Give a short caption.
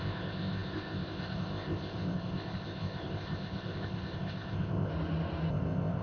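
Harrison metal lathe starting up and running with a steady hum, turning down the rough edge of a cylinder cover casting.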